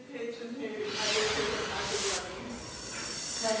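A burst of hiss, starting about a second in and lasting about a second and a half, over a faint steady hum on the open line of a live remote broadcast feed.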